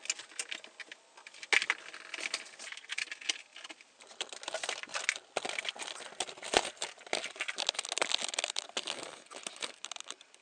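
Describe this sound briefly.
Handling noise.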